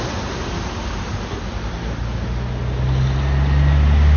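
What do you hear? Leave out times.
Diesel semi-truck engines running with a deep, steady rumble as a tractor-trailer pulls out and drives past.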